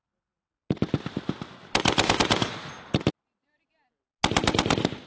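M2 .50-caliber heavy machine gun firing in rapid bursts of about eight rounds a second. A longer burst starts about a second in and gets louder halfway through, then a shorter burst follows near the end.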